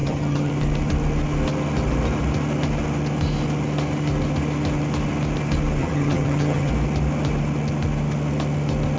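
Piper PA-28 Archer's four-cylinder Lycoming engine and propeller droning steadily in level flight, heard from inside the cabin.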